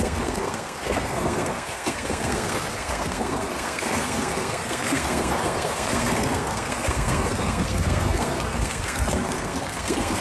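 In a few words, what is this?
kayak paddle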